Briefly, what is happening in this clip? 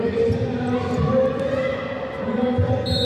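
Voices in a large echoing hall, some held on one pitch like chanting or singing, over irregular dull thumps.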